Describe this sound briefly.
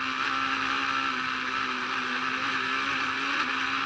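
Onboard sound of a BMW sports motorcycle at about 85 mph: the engine holds a steady note under a heavy rush of wind noise.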